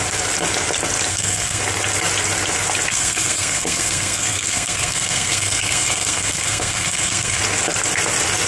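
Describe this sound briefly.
Breaded squid rings deep-frying in hot cooking oil: a steady sizzle full of small crackles.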